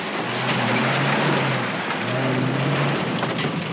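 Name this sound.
engine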